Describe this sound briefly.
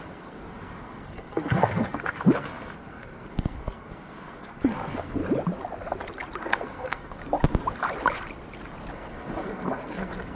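Water sloshing and gurgling close to the microphone.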